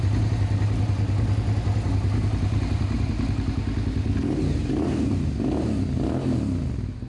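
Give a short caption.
Suzuki SV650 90-degree V-twin idling steadily.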